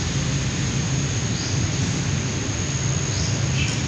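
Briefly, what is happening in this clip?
Outdoor ambience: a steady high insect drone.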